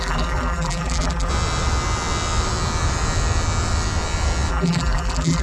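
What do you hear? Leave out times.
Electric hair clippers running with a steady buzz while cutting a man's hair.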